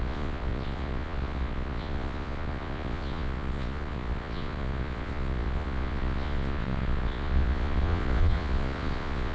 Ln., Changhe St., North Dist., Hsinchu City - In the alley
In the alley, wind and Leaves, Bird, The distance fighter flew through, Binaural recordings, Sony PCM D100+ Soundman OKM II